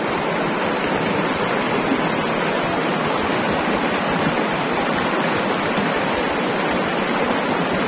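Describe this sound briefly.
Forest stream flowing, a steady even rush of water with an unchanging high hiss on top.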